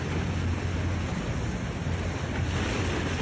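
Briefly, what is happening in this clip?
A powerboat's engines drone low and steady as it runs out through breaking inlet waves, with surf and wind buffeting the microphone.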